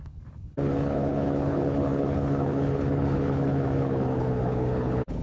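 Airboat engine and propeller running at speed: a loud, steady drone with a strong pitched hum, which comes in suddenly about half a second in after a low idle. It cuts off abruptly near the end, giving way to a rougher, lower rumble.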